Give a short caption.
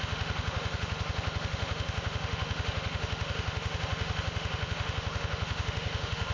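Kubota two-wheel hand tractor's single-cylinder diesel engine running steadily with a fast, even beat, working under load as its cage wheels pull a plow through wet paddy mud.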